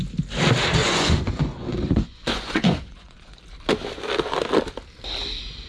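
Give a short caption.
Handling noises from a plastic zip-top bag and a chest freezer: crinkling and scraping with scattered knocks.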